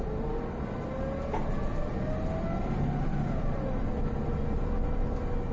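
Golden Dragon XML6125CC city bus accelerating, heard from inside the cabin: a whine rising in pitch for about three seconds, then dropping and levelling off as the Voith automatic gearbox changes up, over steady engine and road noise. A single sharp click about one and a half seconds in.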